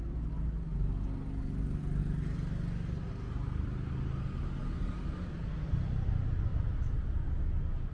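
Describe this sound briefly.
Street traffic.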